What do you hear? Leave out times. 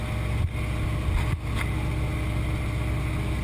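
Steady engine drone of a jump aircraft, heard from inside its cabin.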